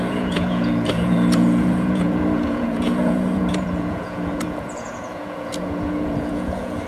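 A steady low motor drone with a few sharp clicks.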